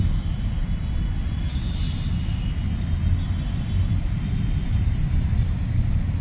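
Wind buffeting the phone's microphone: a loud, uneven low rumble. Faint high chirps repeat in the background.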